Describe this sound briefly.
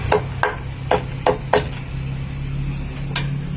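Claw hammer striking steel clothes-hanger wire laid on a wooden beam, hammering the bent wire straight: a few dozen sharp blows in quick runs separated by short pauses.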